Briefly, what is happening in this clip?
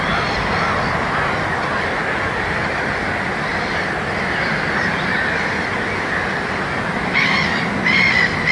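Wetland birds calling, with runs of short repeated calls in three bouts.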